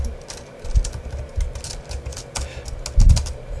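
Computer keyboard typing and deleting: a run of irregular key clicks, with a low thump a little after three seconds in.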